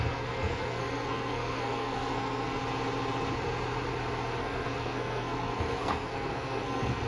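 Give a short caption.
Iveco side-loader garbage truck idling steadily, a constant engine hum with a few steady tones above it. A handful of short, sharp knocks of plastic wheelie bins being handled are spread through it.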